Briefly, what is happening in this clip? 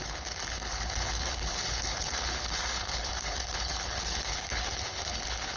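Stick welding arc from a 7018 electrode, a steady crackling sizzle as a bead is run along a steel joint.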